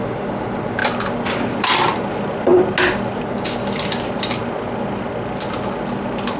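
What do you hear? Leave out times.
Eggs being cracked and opened over a glass measuring cup of vegetable oil: scattered sharp taps and clicks of shell, in a few clusters.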